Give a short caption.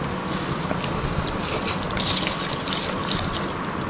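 Chicken biryani masala and water bubbling at a full boil in a large metal pot, with two short knocks.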